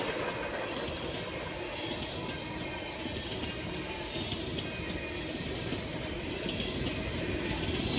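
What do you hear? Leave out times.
Freight train of tank cars rolling past close by: steel wheels running on the rails in a steady, continuous noise that swells and eases slightly.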